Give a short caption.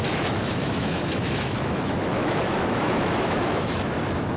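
Loud, steady noise of riding a motorcycle through traffic: wind rushing over the microphone with engine and road noise beneath.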